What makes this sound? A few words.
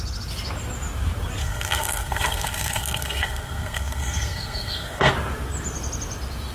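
bird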